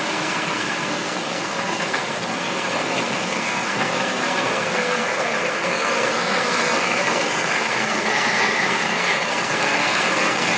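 OO-gauge model trains running on the layout: a steady whirring of small electric locomotive motors and wheels rolling on the track.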